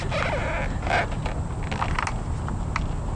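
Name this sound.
handling noise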